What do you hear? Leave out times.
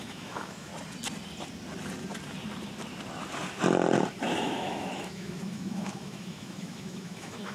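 Two-month-old colt's hooves and the handler's boots walking on soft arena dirt, faint scattered steps.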